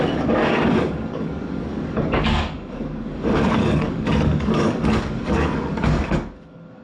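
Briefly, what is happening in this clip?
MIG welding.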